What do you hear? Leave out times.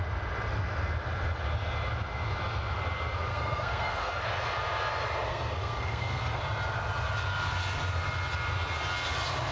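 Boeing 737-800's CFM56-7B turbofan engines at takeoff thrust as the jet rolls down the runway.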